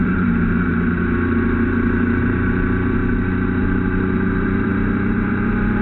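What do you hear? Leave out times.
Triumph Speed Triple RS 1050's three-cylinder engine running steadily under way, heard from on the bike.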